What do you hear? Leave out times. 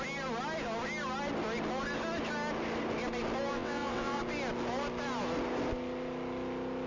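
V8 engine of a NASCAR stock car heard from inside the cockpit, running steadily under load in fourth gear at about 3,000 rpm. Its pitch creeps slowly upward.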